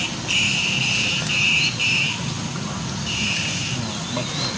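Insects buzzing in a high, even drone that comes in stretches of one to two seconds with short breaks between them, over faint forest ambience.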